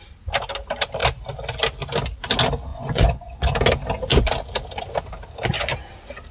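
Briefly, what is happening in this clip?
A manual hand-cranked die-cutting machine cranking a metal die and cardstock through its rollers: irregular clicks and clacks.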